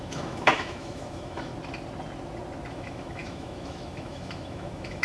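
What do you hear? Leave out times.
Light knocks and clicks of hands working at the back of a car headlight housing, fitting the bulb and its wiring, over a steady low hum.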